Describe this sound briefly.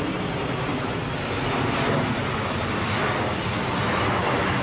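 Passing aircraft: an even, steady engine noise that slowly grows louder.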